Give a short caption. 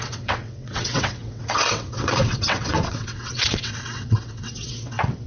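Irregular scrapes, clinks and knocks of metal as the turbocharger of a 7.3 Power Stroke diesel is wrestled by hand to work it free.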